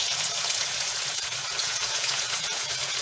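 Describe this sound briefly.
Marinated, flour-coated chicken pieces deep-frying in hot oil in an iron kadai.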